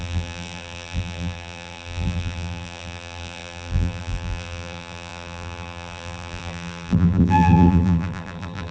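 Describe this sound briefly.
Small narrow-gauge steam locomotive running with a steady hiss of steam and faint low knocks.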